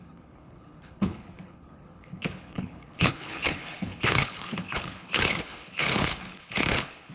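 Cordless impact wrench hammering on an alternator's pulley nut in about six short bursts through the second half, after a few light clicks of handling.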